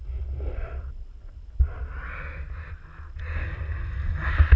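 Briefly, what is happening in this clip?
Water splashing and sloshing against an action camera's waterproof housing as it moves through the water and comes up to the surface, with many sharp knocks of handling.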